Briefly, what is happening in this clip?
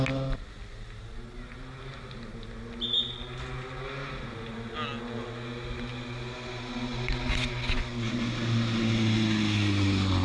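Ford Fiesta rally car going past close by.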